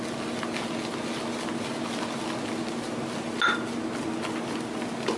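Parker pure badger-bristle shaving brush whipping lather in a lather bowl: faint soft wet swishing, with one sharp ringing clink of the bowl a little past halfway and a lighter knock about a second and a half later.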